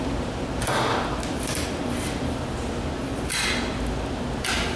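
Claw hammer striking a wooden board, three sharp blows at uneven intervals, to beat dents into it for a distressed finish.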